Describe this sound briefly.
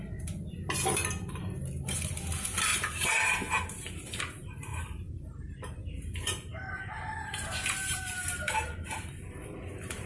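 Steel spoon scraping and clinking against a stainless steel kadai as chopped coconut pieces are stirred, in scattered knocks.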